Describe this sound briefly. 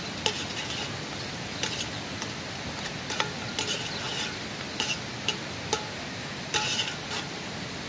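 Steady rush of a nearby stream.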